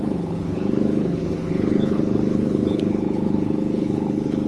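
An engine running steadily, its speed wavering briefly about one and a half seconds in before settling into an even idle.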